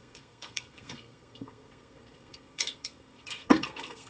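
Scattered light clicks and clinks of chopsticks and dishes being handled at the table, with one sharper knock about three and a half seconds in, over a faint steady hum.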